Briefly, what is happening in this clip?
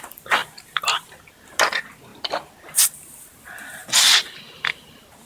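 Stiff paper pages of a spiral-bound photo book being handled: a string of short crackles and rustles.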